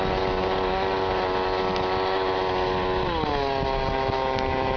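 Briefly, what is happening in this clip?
25cc two-stroke weed eater engine driving a motorized bicycle, running at high revs with a steady buzz.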